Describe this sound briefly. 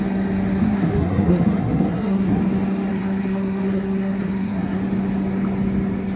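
Adelaide Metro 3000 class diesel railcar idling at the platform.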